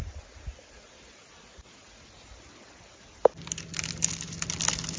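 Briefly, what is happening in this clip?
Rough lumps of natural chalk clicking and grating against one another in a hand.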